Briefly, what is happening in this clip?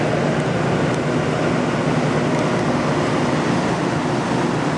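Kenworth semi truck's diesel engine idling steadily, a low even hum that does not change.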